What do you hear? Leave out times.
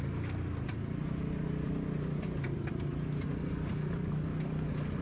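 Polaris RZR side-by-side engine heard from the cockpit, its note rising and falling with the throttle, with scattered clicks and rattles.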